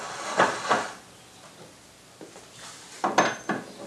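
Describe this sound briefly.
The white oak front jaw of a Moxon vise sliding along its two steel Acme-threaded screws.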